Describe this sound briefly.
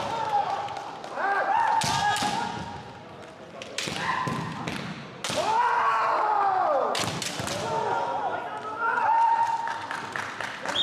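Kendo fighters' kiai shouts, cut by several sharp cracks of bamboo shinai strikes and foot stamps on the hall floor.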